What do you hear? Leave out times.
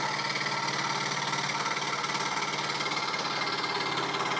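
Hegner scroll saw (fretsaw) running steadily, its reciprocating blade cutting a circle out of plywood.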